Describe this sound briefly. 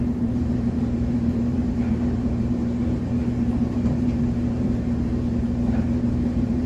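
Steady machine hum, a constant low tone with a lower drone beneath it.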